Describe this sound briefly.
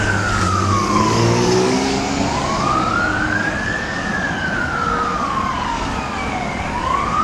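Fire engine siren switching from a slow wail to a fast yelp.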